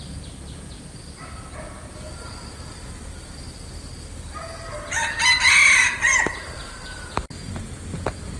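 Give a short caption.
Red junglefowl rooster crowing several times in short crows.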